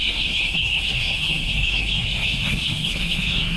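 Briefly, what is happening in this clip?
A large flock of broiler chicks peeping without pause, a dense chorus of overlapping high cheeps.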